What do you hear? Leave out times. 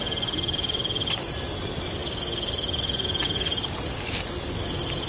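Night-time crickets and other insects chirring steadily: a continuous high trill.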